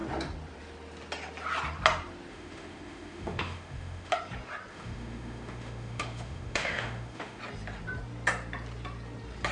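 Spatula scraping and clinking against a frying pan as fried eggs are served onto plates, a series of scattered clinks and scrapes. The sharpest clink comes about two seconds in.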